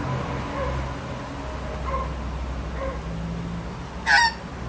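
Australian magpie giving one short, loud call about four seconds in, after a few soft short notes; a steady low hum runs underneath.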